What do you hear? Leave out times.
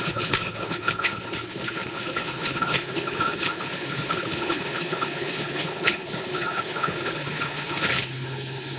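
Breville centrifugal juicer's motor running steadily at a low speed setting as carrots are shredded.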